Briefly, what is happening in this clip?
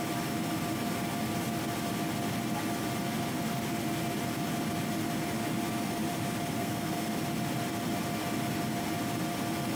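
Steady in-flight cabin noise of a Boeing 777-300ER: an even rush of engine and airflow noise, with a few faint steady tones underneath.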